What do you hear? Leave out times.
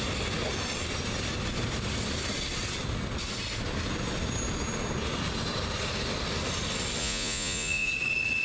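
Freight cars of a manifest train rolling past, a steady rumble and rattle of tank cars and boxcars on the rails, with thin high metallic squeals from the wheels.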